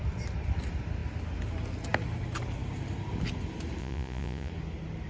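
Outdoor low rumble of wind buffeting the microphone, uneven and gusty, with a few faint clicks about two to three seconds in.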